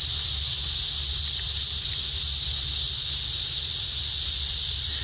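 Insect chorus: a steady, high-pitched hiss and buzz.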